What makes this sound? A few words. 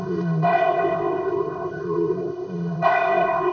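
bell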